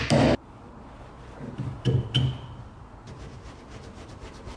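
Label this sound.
hammer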